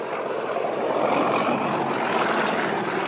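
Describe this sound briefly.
Diesel locomotive with a snow plough approaching and passing close by, its engine mixed with a heavy rush of snow being blasted off the track.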